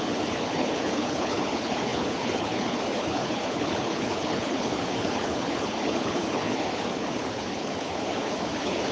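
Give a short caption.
Flowing river water rushing steadily, an even, unbroken noise.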